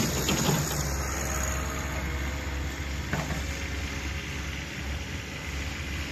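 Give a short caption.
John Deere 1026R compact tractor's three-cylinder diesel running steadily as it drives and pushes snow with its front loader.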